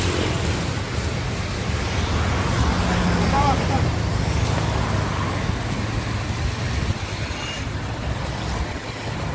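Outdoor street noise: a steady low rumble of road traffic and idling vehicles.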